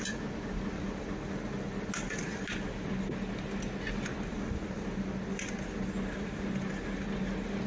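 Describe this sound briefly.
Kitchen knife clicking and scraping against a stainless steel plate while ripe papaya is sliced.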